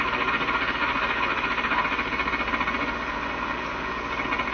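Steady static hiss from the RCA A25 vacuum-tube radio's speaker as it is tuned down the AM band with no station tuned in.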